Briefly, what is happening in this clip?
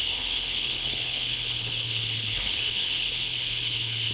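KTM 1190 Adventure's V-twin engine with a MIVV Speed Edge slip-on exhaust, running at steady revs under a strong steady hiss.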